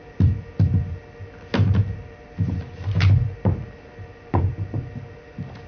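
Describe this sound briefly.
A white slatted chair being handled and set down on a stage floor.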